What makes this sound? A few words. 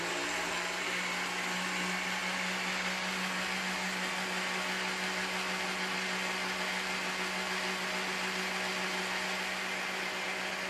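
blender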